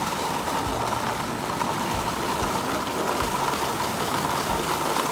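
Steady hiss and scrape of touring skis sliding over firm, groomed piste snow on a downhill glide.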